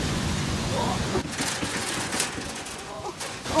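Steady outdoor noise with faint voices in the background and a few light clicks, then a woman's voice near the end.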